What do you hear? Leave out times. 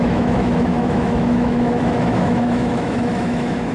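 24-series sleeper coaches rolling slowly past on the rails: a steady rumble with wheels knocking over rail joints now and then and a few brief high wheel squeals.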